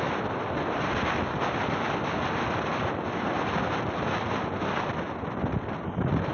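Wind rushing over the microphone of a moving motorcycle: a steady, even hiss with no clear engine note.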